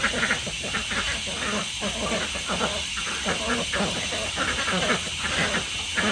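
A flock of domestic ducks quacking faintly at a distance, many short calls overlapping.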